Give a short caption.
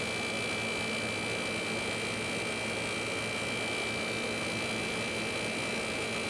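Carrier International Series 27,500 BTU window air conditioner running.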